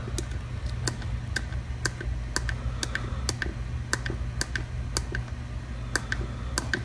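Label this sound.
push-button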